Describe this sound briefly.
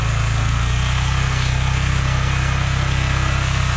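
Small engine of a towable backhoe running steadily with an even low hum while the backhoe digs.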